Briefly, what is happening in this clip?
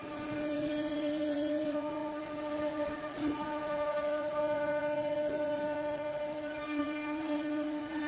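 CNC router spindle whining at a steady pitch as its router bit carves grooves into a solid-wood door panel, with a higher hiss that swells and fades several times.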